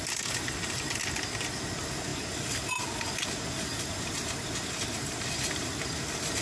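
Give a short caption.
Steady rushing of heavy rain around the tent, with a camping gas stove's burner running under an aluminium kettle.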